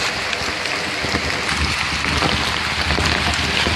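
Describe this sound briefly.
Steady rain falling in woodland, with scattered drops ticking, likely on the umbrella overhead. Footsteps on wet leaf litter come in.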